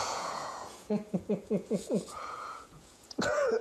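A man laughing: a breathy, wheezing burst, then a quick run of about six falling "ha" pulses, and a loud sighing exhale near the end.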